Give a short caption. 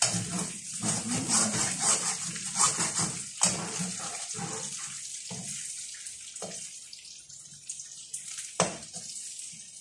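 Metal spatula scraping and clattering against a wok as chicken pieces are stir-fried, over a steady high hiss of frying.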